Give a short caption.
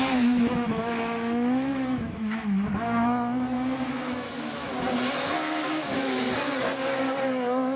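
Renault Clio S1600 rally car's high-revving four-cylinder engine at racing speed, its pitch climbing and dropping again and again through gear changes and bends. There are a few sharp cracks along the way.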